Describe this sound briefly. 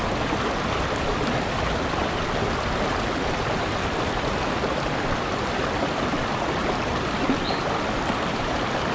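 Nature sound of steady rushing water, with a few scattered drips.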